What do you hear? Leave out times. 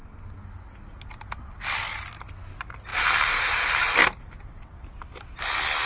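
Cordless electric ratchet running in three short spurts.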